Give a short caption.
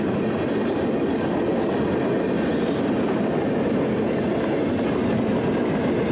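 Freight cars of a Norfolk Southern mixed freight train rolling past close by: a steady rumble of steel wheels on rail with clickety-clack over the rail joints.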